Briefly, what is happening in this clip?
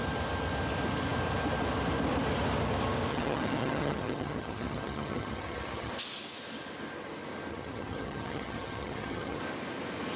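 A CSX freight train's diesel locomotives approach and roll past close by: a GE AC4400CW leads, with an EMD SD70MAC and an SD50 trailing.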